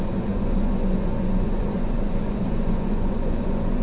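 Steady low mechanical hum over an even rumble and hiss, holding the same level with no breaks.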